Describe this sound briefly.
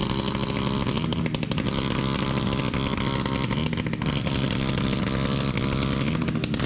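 Motorcycle engine running and being revved, its pitch rising and falling repeatedly.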